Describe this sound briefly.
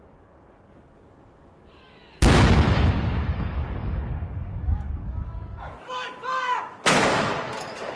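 Ceremonial artillery firing a gun salute.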